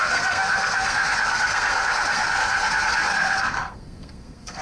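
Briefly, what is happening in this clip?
Honda CB250N Superdream's air-cooled parallel-twin engine turned over on its electric starter motor without firing, in two runs.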